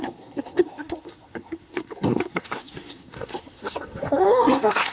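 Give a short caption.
A flock of chickens, hens and a rooster, clucking close up.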